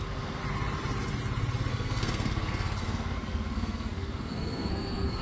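Road traffic passing close by: a small engine running steadily over the rumble of vehicles, growing louder about half a second in.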